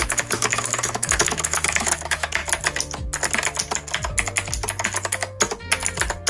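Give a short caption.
Rymek retro typewriter-style mechanical keyboard with clicky blue switches being typed on.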